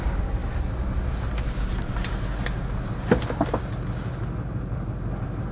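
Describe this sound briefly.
Steady low rumble of a car's engine and road noise heard from inside the cabin as it slows almost to a stop.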